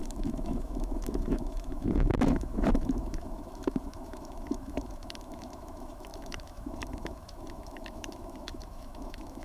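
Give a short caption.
Underwater sound picked up by a camera in a waterproof housing.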